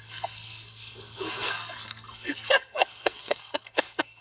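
Water sloshing as a plastic bag is dipped into creek water. Then, about halfway through, a run of short, quick repeated animal call notes starts, about four a second, loud at first and then fading.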